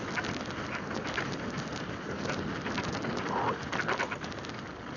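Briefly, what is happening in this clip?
Mountain bike tyres rolling over a slushy, icy road: a steady crackling hiss with many small clicks and rattles.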